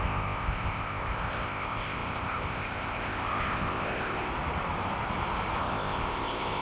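Steady city road traffic: cars and a coach bus driving past, a little louder in the second half.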